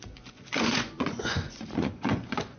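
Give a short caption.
Cordless drill/driver with a Torx bit driving screws into a dishwasher's door panel, in short runs.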